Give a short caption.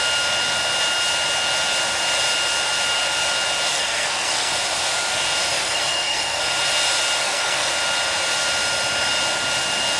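Hawker Siddeley Nimrod's Rolls-Royce Spey turbofan engines running steadily: a high compressor whine over a rush of air.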